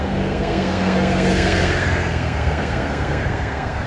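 A motor vehicle passing on a city street: a steady low engine hum with a swell of road noise in the middle.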